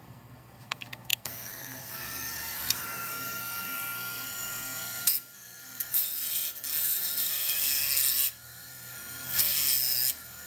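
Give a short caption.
Handheld mini electric rotary grinder running with a steady whine, breaking into harsh grinding in repeated short bursts as its bit is pressed against a phone logic board.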